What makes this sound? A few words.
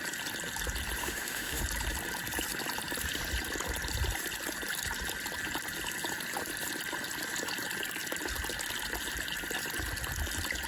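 water flow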